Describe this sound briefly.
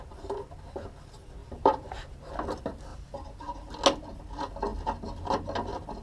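A fuel filter being worked loose by hand from its mounting bracket under a minivan.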